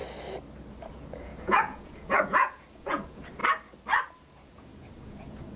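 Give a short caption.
Border collie puppies barking: short, high yaps in clusters of two or three with pauses between.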